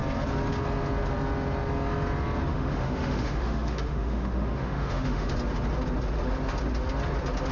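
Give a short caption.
BMW E36 rally car's engine pulling hard on gravel, heard from inside the car.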